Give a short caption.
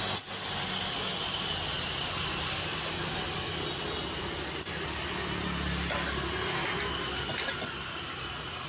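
Road traffic passing close by.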